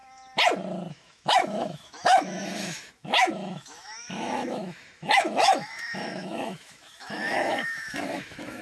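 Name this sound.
dog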